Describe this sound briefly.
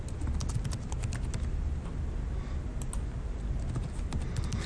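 Computer keyboard typing: a run of irregular keystrokes.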